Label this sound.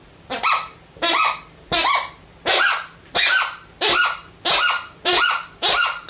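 squeaky toy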